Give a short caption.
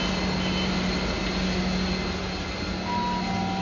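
Gautrain electric train pulling into an underground station. Its motor whine falls in pitch as it slows.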